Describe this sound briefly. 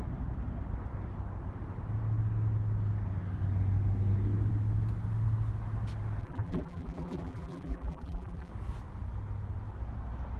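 Road traffic: a steady hum of car engines and tyre noise.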